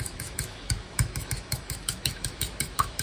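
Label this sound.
egg beating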